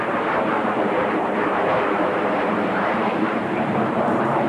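Steady jet roar of an F-111E taking off and climbing out on its departure route.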